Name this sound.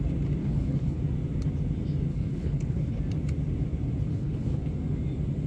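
airplane cabin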